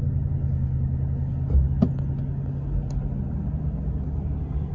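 Motor vehicle running with a steady low rumble and hum, with a couple of faint clicks.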